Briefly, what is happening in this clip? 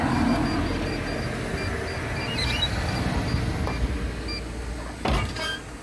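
Japanese drinks vending machine dispensing a can: a sharp button click.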